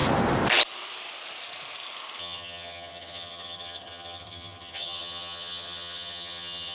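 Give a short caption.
Angle grinder with a braided wire cup brush, stripping paint from cast iron.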